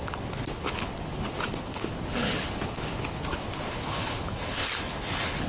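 Small campfire crackling, with scattered sharp pops and ticks. Two brief handling noises cut across it, the louder a short scrape about four and a half seconds in.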